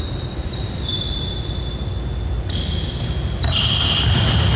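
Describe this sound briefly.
Basketball dribbled on a hardwood gym floor amid repeated short, high sneaker squeaks.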